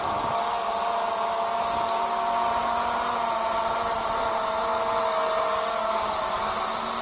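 DJI Mavic Air 2 quadcopter flying close overhead, its propellers giving a steady whine that wavers slightly in pitch as it climbs. Wind buffets the microphone underneath.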